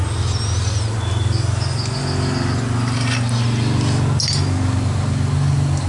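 Steady low hum in the background, with two light clicks of small metal carburetor parts being handled, a little under halfway and about two-thirds of the way through.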